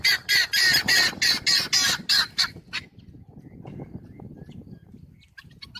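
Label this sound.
guineafowl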